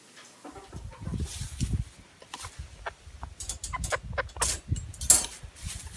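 Domestic hens clucking in short calls over a low rumble of wind on the microphone, which starts under a second in.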